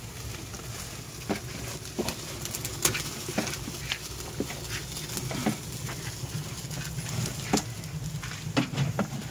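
Dry twigs burning in an earthen oven, crackling with irregular sharp snaps about once a second.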